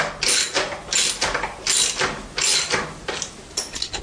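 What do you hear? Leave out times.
A ratchet socket wrench clicks as bolts are tightened.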